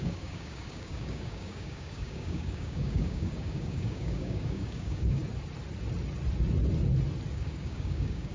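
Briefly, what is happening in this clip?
Summer thunderstorm: steady rain with thunder rumbling in long rolls.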